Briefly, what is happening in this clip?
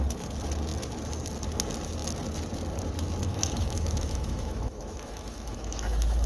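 Fire burning in a homemade coal forge, crackling and popping over a steady whir from the electric blower feeding air under the fire pot.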